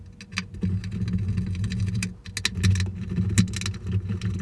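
Small screwdriver backing screws out of a hollow plastic display base, with many light irregular clicks and ticks of metal on plastic.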